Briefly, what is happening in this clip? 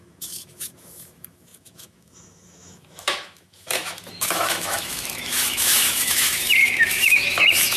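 Birds chirping in short, quick repeated trills against a steady background hiss, mixed with light clicks and a couple of sharp knocks from knives and plastic packaging being handled.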